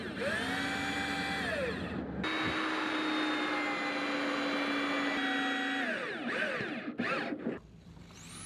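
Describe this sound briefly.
Corded electric drill driving screws into timber.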